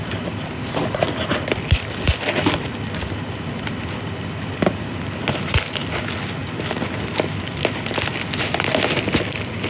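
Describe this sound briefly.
Clear plastic shrink-wrap being peeled and torn off an instant noodle bowl.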